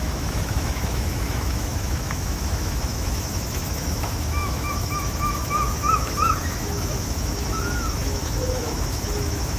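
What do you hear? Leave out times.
Outdoor ambience: a steady high-pitched hiss with birds calling.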